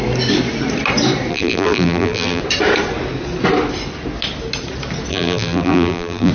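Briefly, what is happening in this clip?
A spoon clinking and scraping against a glass dessert jar as a layered dessert is stirred and scooped, in irregular taps.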